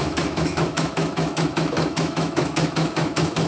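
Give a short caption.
CNY computerised household embroidery machine stitching out a design at speed, its needle going in a fast, even, unbroken rhythm of clicks. It is the test run after the repair for messy, tangled stitching.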